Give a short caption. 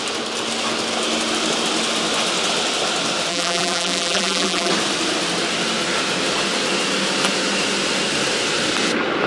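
Graham Farish N gauge Class 66 model locomotive running with its coal train: the steady whir of its small electric motor and wheels on the track under a loud, even hiss.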